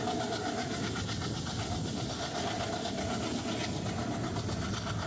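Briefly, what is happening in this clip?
A passenger train running steadily along the track.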